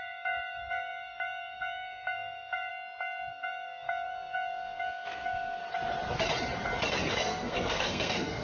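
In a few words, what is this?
train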